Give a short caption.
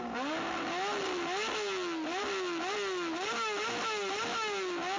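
Yamaha R6's 600 cc inline-four engine revved hard over and over with the bike standing still, each rev rising quickly and falling back, sometimes dropping nearly to idle before the next. Sharp pops and cracks from the exhaust come between revs, the backfiring that throws flames from the silencer.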